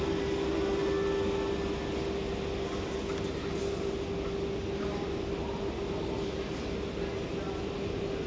Epicentr, Zaporiz'ke Hwy, . Dnipro, Ukraine - Epicentr [Dnipro]
27 May 2017, 10:00